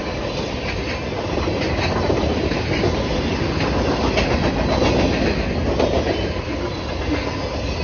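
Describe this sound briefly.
Freight train cars rolling past at close range.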